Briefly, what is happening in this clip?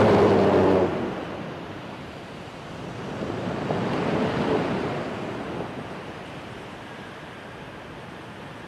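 Wind buffeting the microphone of a kite-borne iPod camera: a steady rush with three loud gusts.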